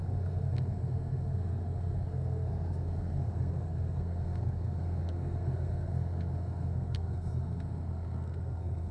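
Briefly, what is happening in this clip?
Car interior noise while driving: a steady low rumble of engine and tyres on the road heard from inside the cabin, with a few light ticks scattered through it.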